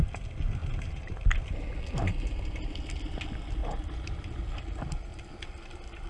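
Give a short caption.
Underwater sound picked up by a camera in its waterproof housing: a low, muffled rumble of water with scattered sharp clicks and knocks.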